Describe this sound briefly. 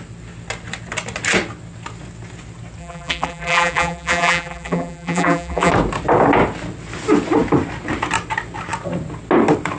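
Cardboard packaging being handled: irregular rustling, scraping and clicking as a large tool set box is pulled from its shipping carton.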